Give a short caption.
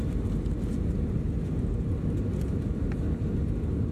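Steady roar of engine and airflow noise inside the cabin of an Airbus A320 on final approach, heard from a window seat over the wing, with a faint steady whine above it.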